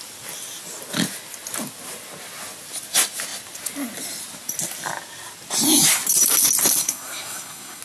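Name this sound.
dog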